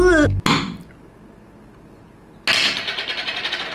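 Small jar of pizza sauce being opened and handled: a single sharp knock with a brief ring about half a second in, then near the end a sudden rasping scrape lasting about a second.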